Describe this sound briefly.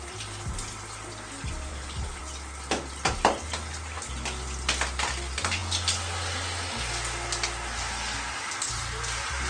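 Shower water running while hands work shampoo lather into long wet hair, with scattered small wet squelches.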